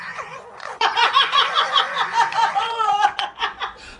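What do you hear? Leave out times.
Two red foxes calling at each other with harsh, high cries, broken by a short gap.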